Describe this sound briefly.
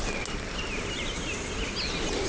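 Small birds chirping over a steady outdoor hiss.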